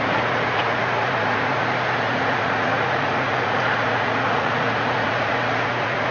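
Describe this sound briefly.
Steady hum of a running electric machine, a low tone under an even whir.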